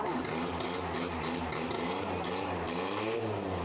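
A motor vehicle's engine running and revving in the well-of-death drum, its pitch rising and falling in a swell near the end, with voices over it.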